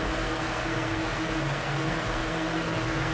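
Steady faint hiss with a low, even hum: room tone, with no distinct event.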